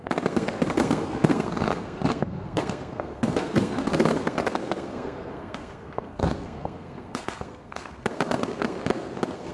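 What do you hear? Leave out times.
A fireworks display: a continuous barrage of bangs and crackling, with sharp reports scattered densely throughout.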